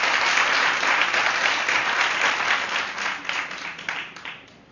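Audience applauding, the clapping thinning and dying away about four seconds in.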